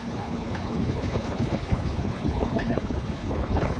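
Engine of a truck-mounted crane running steadily, with a low even hum under it.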